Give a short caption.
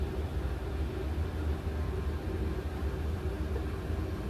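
Steady low background hum.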